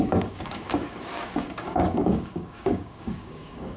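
Handling noise from a wooden chair frame and plywood seat base being moved on cardboard: a series of light wooden knocks and rubs, the sharpest about two seconds in.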